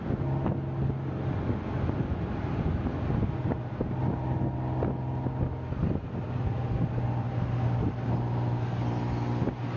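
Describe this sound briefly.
Tuk tuk's small engine running under way, heard from the open passenger seat, its note stepping up and down several times as it changes speed, with wind and road noise over it.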